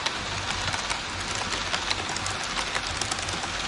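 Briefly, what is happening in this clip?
HO scale model trains running on KATO Unitrack, their metal wheels clicking and rattling steadily over the rails.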